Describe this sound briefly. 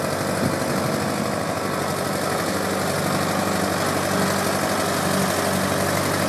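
Doe Triple-D tractor's twin Fordson Super Major four-cylinder diesel engines running as it drives closer, growing steadily louder.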